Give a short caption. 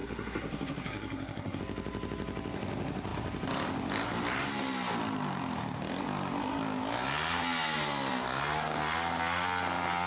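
Motorcycle engine running steadily.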